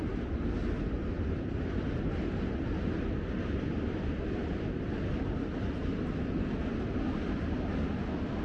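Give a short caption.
A subway train crossing the Manhattan Bridge: a loud, steady, low rumbling roar.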